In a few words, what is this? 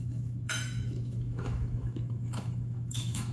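chewing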